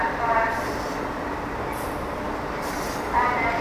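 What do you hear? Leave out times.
Amtrak Acela Express trainset rolling past on the near track, a steady rumble of wheels and running gear.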